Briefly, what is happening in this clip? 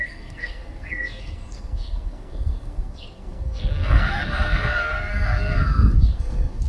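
Chickens calling.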